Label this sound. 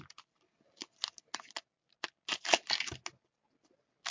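card pack wrapper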